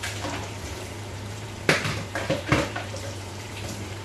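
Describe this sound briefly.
Pot boiling under a glass lid on the stove: a steady bubbling hiss over a low hum.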